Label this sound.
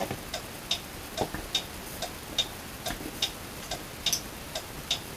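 clock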